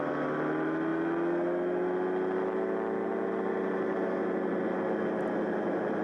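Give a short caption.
Gyrocopter's pusher engine running at high power, heard onboard over a haze of wind and rotor noise, during the takeoff run and climb.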